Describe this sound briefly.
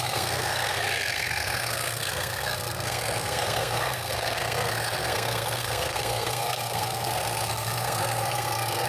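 Scroll saw running and cutting through thin wood: a steady motor hum under the rasp of the fine blade.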